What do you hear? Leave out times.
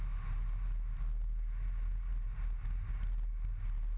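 Mini Cooper S 1.6-litre four-cylinder engine running steadily as the car drives, heard through a camera mounted on the outside of the body.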